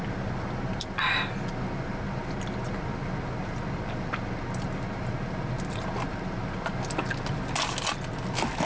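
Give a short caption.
Close-miked chewing of a crispy fried chicken sandwich: scattered crunches and wet mouth sounds over a steady low hum.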